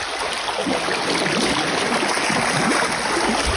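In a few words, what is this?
water lapping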